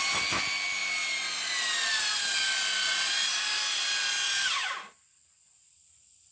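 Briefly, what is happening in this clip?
Handheld circular saw cutting along a long wooden board, its motor pitch dipping and rising as the blade takes the load. The cutting runs in three stretches.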